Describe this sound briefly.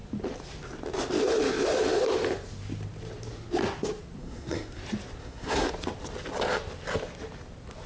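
Shoelaces being pulled out through the eyelets of a Nike Dunk High sneaker.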